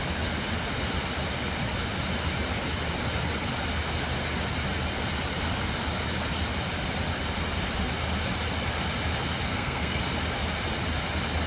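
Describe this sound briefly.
Tempesta Falls, a cascading waterfall, rushing with a steady, unbroken roar of falling water.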